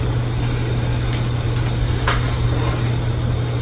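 A steady low hum, with a few faint light ticks in the first half.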